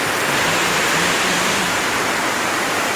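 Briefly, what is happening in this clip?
Steady rush of a fast-flowing river running over stones and gravel, even and unbroken.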